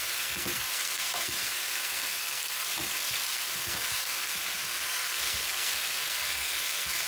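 Sliced potatoes and onions sizzling steadily in olive oil in an electric skillet. A wooden spatula gives a few scrapes and knocks against the pan as the slices are turned over.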